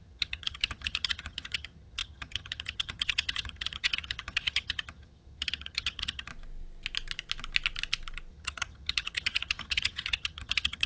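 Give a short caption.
Continuous fast typing on a TGR Dolice Alice-layout mechanical keyboard fitted with BSUN BCP switches on an aluminium plate and Linworks retro keycaps. The keystroke clacks run as a dense, even stream, broken by a few brief pauses.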